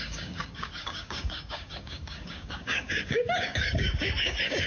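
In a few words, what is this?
laughter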